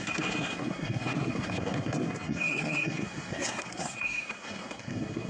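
Jeep Wrangler TJ crawling slowly down a steep rock ledge: the engine runs low while the tyres grind and crunch over rock and loose gravel, with a couple of brief high squeaks around the middle.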